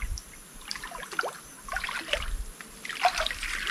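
Shallow lagoon water splashing and trickling as a shrimp sieve is swept through it, growing louder toward the end, with a couple of low thumps near the start.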